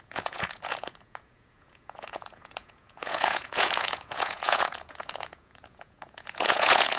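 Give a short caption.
Plastic packaging and sweet wrappers crinkling in repeated bouts as hands rummage through a cardboard box of packaged snacks, with short pauses between the bouts.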